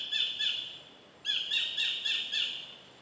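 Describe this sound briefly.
Collared kingfisher calling.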